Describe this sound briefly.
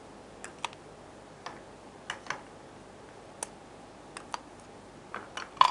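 About a dozen small, sharp clicks and taps scattered irregularly.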